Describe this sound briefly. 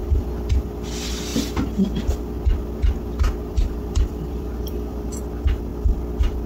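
A person chewing food close to the microphone.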